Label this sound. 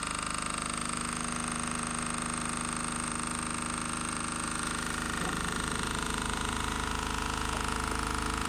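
DC motor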